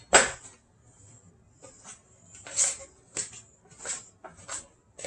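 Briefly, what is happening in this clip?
A mixing utensil scraping and knocking against a glass mixing bowl while stirring bread dough, in about a dozen irregular strokes.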